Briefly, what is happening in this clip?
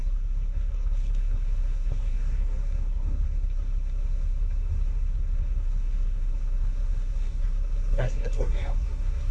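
Heavy goods truck's diesel engine running as it drives off in low gear, heard from inside the cab as a steady low drone. Short bursts of voices come over it.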